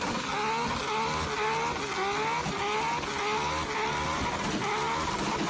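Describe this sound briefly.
A car doing a burnout: rear tyres squealing against the pavement under a high-revving engine.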